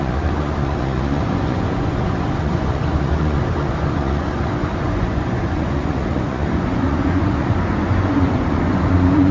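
A steady low engine hum with a drone in it, getting louder from about six and a half seconds in as its pitch rises a little.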